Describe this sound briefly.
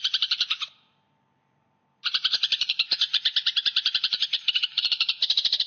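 Sparrows giving rapid fighting calls.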